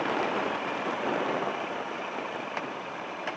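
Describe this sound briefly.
Buell XB9SX motorcycle's air-cooled V-twin engine running while riding, heard from a handlebar-mounted camera.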